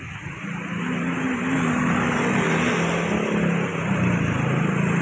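A road vehicle's engine running close by, a low wavering hum that comes in about a second in and grows louder toward the end, over general traffic hiss.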